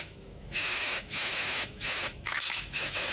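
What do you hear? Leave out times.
Aerosol spray-paint can hissing in repeated bursts as the nozzle is pressed and released.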